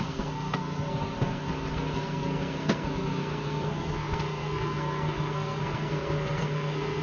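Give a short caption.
Stick welding with a small portable arc welder on steel pipe: a steady electrical hum from the welder.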